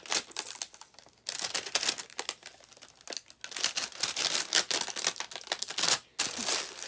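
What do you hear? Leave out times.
Plastic packaging crinkling and tearing as a plush toy is unwrapped from its box.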